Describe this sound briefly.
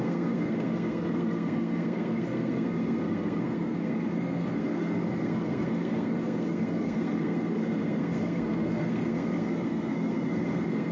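Boeing 737-800 cabin noise from a window seat over the wing: the steady drone of the CFM56-7B turbofan engines and rushing airflow, with two faint steady high whines from the engines, as the jet flies its approach.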